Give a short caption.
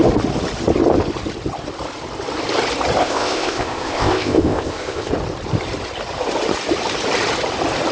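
Rain and running floodwater on a street, with vehicles driving through the water.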